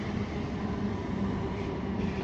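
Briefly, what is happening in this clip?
South West Trains Class 455 third-rail electric multiple unit pulling in along the platform: a steady noise of wheels on rail with a faint even hum.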